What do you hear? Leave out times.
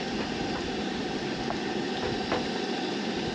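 Knife chopping garlic on a wooden cutting board.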